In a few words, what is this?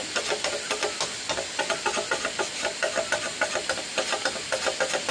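saw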